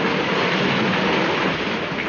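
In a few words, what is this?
concrete pour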